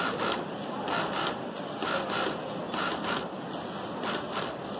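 Juki industrial sewing machine stitching in short runs, about one burst a second, over a steady background hum.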